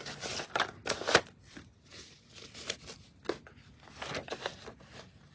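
US paper dollar bills being counted by hand: quick crisp rustles and flicks of the notes slipping through the fingers, with the sharpest snap about a second in.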